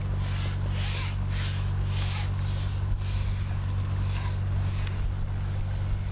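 Steady low diesel engine hum of a passing canal boat, with a hiss above it that swells and fades about twice a second.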